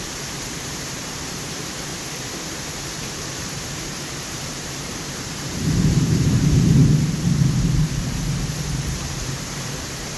Soundscapes > Nature
A six minute rainshower and thunder booming and rumbling soundtrack.